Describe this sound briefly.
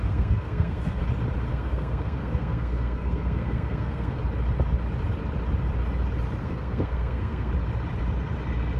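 Diesel engine of a semi tractor-trailer running steadily at low speed, a low drone.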